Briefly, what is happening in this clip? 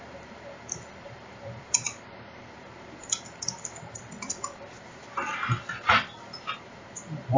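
Typing on a computer keyboard: quick, light clicks in short irregular runs with pauses between them.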